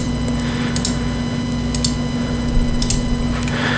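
A few faint computer mouse clicks, roughly a second apart, as code sections are collapsed in the editor, over a low steady hum.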